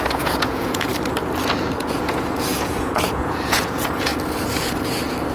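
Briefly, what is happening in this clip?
Paper crinkling and rustling with a few sharp clicks and light scrapes, as smoked beef ribs are handled and wrapped in butcher paper, over a steady low hum.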